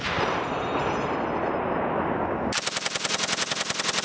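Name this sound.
machine gun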